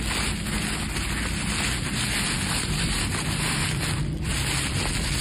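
Plastic bubble wrap crinkling and rustling as it is handled and pulled open, a dense run of small crackles with a short pause a little after three and a half seconds in.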